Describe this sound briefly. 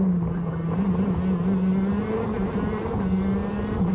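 125cc two-stroke shifter kart engine at racing speed, heard from a camera mounted on the kart; the revs climb and drop again and again, rising in short steps and falling away between corners.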